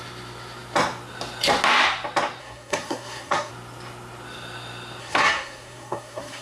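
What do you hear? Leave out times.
Picking and scraping at the hard wax seal over the neck of a whiskey bottle: a handful of irregular scrapes and knocks.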